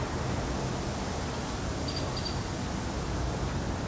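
Steady rushing background noise with a low hum underneath; no distinct tool clicks stand out.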